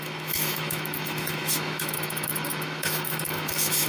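Computer keyboard keys clicking in scattered, irregular keystrokes as a line of code is typed, over a faint steady hum.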